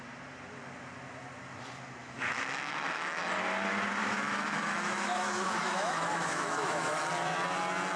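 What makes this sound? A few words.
race car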